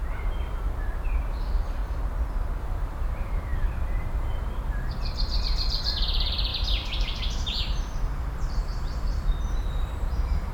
cologne, merheim, merheimer heide, forrest and plane
soundmap nrw: social ambiences/ listen to the people in & outdoor topographic field recordings